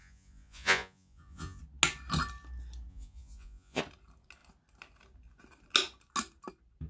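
Irregular clicks and metallic clinks from side cutters and wires being handled inside a metal lamp base, one clink about two seconds in ringing briefly.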